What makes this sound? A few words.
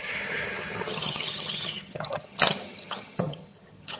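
slurping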